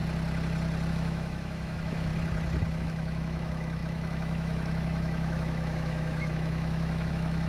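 Compact tractor's engine idling steadily, with a short low bump about two and a half seconds in.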